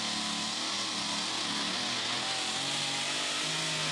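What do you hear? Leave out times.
Supercharged V8 of a super modified two-wheel-drive pulling truck at full throttle, dragging the weight sled.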